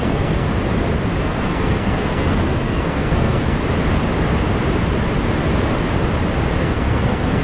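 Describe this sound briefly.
Steady, loud rush of Vernal Fall, a big waterfall in full flow, heard close to where the water pours over the brink.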